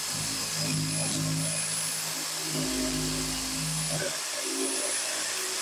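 Corded electric drill running a hole saw through the wall of a plastic bucket: a steady motor whine over the hiss of the teeth cutting plastic. The motor's note wavers and dips a few times as the saw bites under load.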